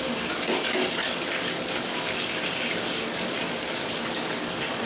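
An egg being cracked over a stainless steel mixing bowl: a few sharp taps close together about a second in, with a steady hiss behind.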